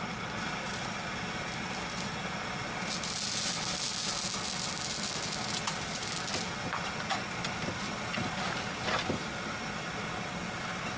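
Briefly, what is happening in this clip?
Horse hair sizzling and crackling as it burns onto a hot, unglazed raku pot.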